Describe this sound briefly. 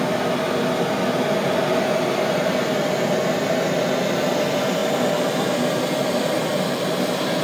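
Glassblower's bench gas torch burning with a loud, steady rush of flame as it heats glass tubing for blown-glass Christmas spheres.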